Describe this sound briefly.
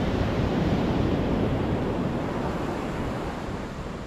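Sea surf breaking and washing up a sandy beach.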